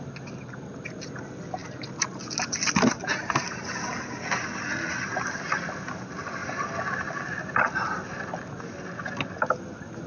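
Gill net being hauled by hand from the river over the side of a boat: water splashing and running off the mesh, with several sharp knocks on the boat, the loudest about three seconds in.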